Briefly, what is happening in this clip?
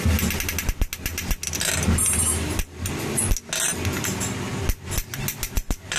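Hammer blows on a steel drift rod set in the bore of a scooter's gearbox cover, driving out a broken 6004 ball bearing.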